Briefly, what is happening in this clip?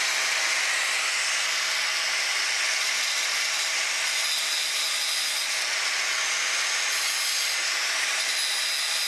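Angle grinder with a thin cut-off disc: a steady whine as it spins free.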